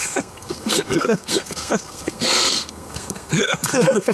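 Indistinct voices of men chatting, with a short breathy noise about halfway through.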